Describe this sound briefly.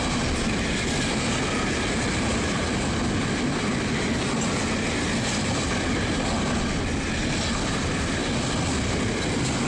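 Freight train passing through a station.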